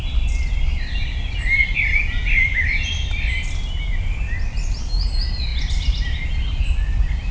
Königsheide, Berlin - forest ambience at the pond
6:00 drone, cars, s-bahn trains, frogs, more birds, some bathing
Deutschland, 23 May 2020